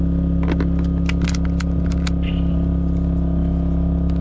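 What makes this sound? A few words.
plastic clip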